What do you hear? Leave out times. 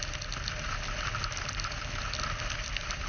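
Motorcycle riding at speed on a rain-soaked road: engine running steadily under a constant rush of wind and wet-tyre hiss.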